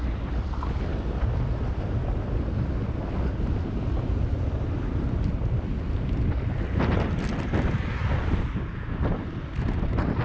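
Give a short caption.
Wind buffeting the microphone: a steady, noisy low rumble.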